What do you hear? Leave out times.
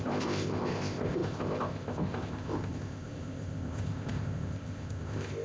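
Restored early-1900s Chicago electric streetcar running along the track, heard from its front platform: a steady rumble of wheels and running gear with the odd sharp click from the rails, and a few brief steady high tones that come and go.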